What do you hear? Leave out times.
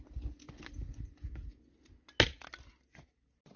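Chopping.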